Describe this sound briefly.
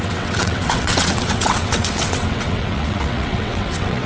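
Cellophane-wrapped hard sweets tipped out of a plastic Cadbury Dairy Milk Lickables cup.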